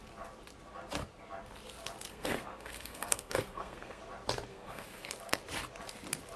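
Hands pressing, poking and stretching a white fluffy slime, giving irregular soft crackles and pops scattered through the handling.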